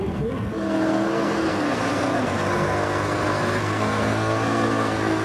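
Drag-racing muscle car engines running. Their pitch shifts up and down for a couple of seconds, then holds steady.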